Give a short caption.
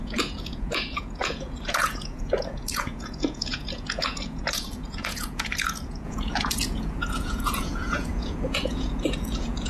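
Close-miked chewing of a bacon maple long john donut: a steady run of sharp, irregular clicks and crunches as the bite is worked in the mouth.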